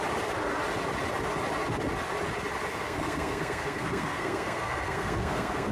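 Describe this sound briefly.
Passenger train running along the track, heard from on board: a steady rumble of wheels with clickety-clack over rail joints.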